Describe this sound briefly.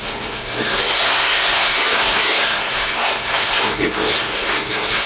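A plastic bag crinkling in the hands, with loud rushing sniffs and breaths drawn in and out of it, in irregular bursts: mock glue-sniffing.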